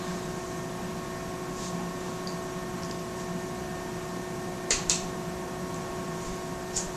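Steady electrical hum with several faint steady tones, broken by two faint clicks about four and a half seconds in.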